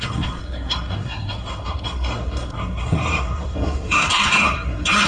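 Flock of hens and roosters clucking continuously, with two loud calls of about half a second each near the end.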